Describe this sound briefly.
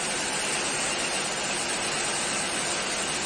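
Loud, steady din of a tugboat engine room's running diesel machinery, holding one level without change.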